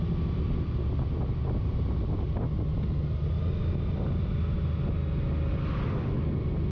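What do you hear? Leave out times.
2020 Honda Gold Wing's flat-six engine running steadily under way, mixed with wind rushing over the microphone.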